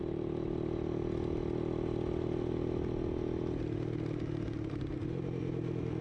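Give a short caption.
Engine of a Big Red ATV running steadily at cruising speed on a gravel road.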